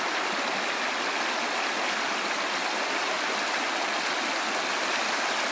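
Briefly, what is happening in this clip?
Shallow stream running over rocks in a small white-water rapid.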